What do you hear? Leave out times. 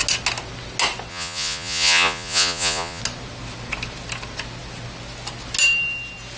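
Socket wrench clicking and clinking in irregular short runs as a bolt is tightened through a steel shark fin into a rivet nut in the swing arm.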